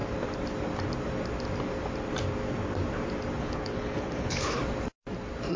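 Small plastic ball-joint pieces of a Kre-O building set clicking faintly as they are snapped together: a few scattered ticks, one sharper click about two and a half seconds in, and a short rustle near the end, over a steady low hum.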